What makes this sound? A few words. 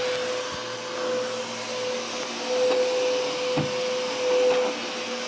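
vacuum cleaner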